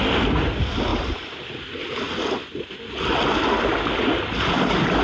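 Small lake waves washing onto a gravel shore, the rush of water swelling and fading in repeated surges.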